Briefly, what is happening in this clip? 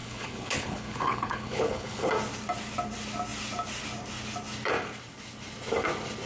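Metal slotted spatula stirring and tossing ketchup fried rice in a skillet over a gas flame, clinking and scraping against the pan again and again, with the rice sizzling.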